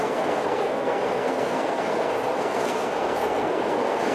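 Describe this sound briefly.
A restored 1930s R1–R9 series subway car running at speed on an express track: a steady rumble of wheels on rail, with occasional faint clicks at the rail joints.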